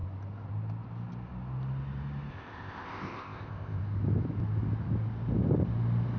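Road traffic on a busy city street: cars driving past, with a steady low engine hum under the noise of tyres.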